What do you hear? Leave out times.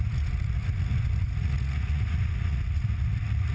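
Rally car's engine running hard at speed, its note rising and falling a little several times, under a steady rush of wind and tyre noise.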